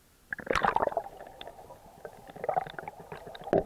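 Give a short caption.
Creek water heard through a camera dipped under the surface: muffled gurgling and bubbling.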